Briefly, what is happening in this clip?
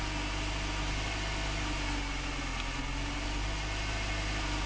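Land Rover Series engine running, heard from inside the cab: a steady drone whose pitch rises and falls slightly as the vehicle drives slowly through snow.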